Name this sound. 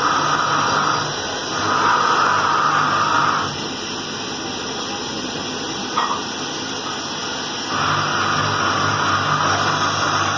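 welding torch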